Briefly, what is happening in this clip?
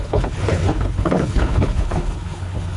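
Goats jostling and feeding at a wooden feeder trough.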